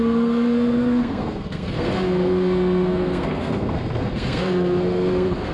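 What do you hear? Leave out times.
Baja trophy truck's engine heard from inside the cab while the truck laps a dirt track, its pitch climbing and falling over and over with the throttle, with a few short dips where it backs off.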